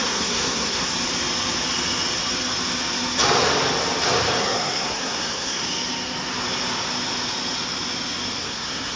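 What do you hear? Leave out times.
Steady mechanical workshop noise: a constant high whine over a low hum.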